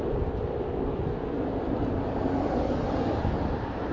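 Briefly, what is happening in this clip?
Wind buffeting the microphone of a chest-mounted action camera on a moving road bike, mixed with the hum of road traffic.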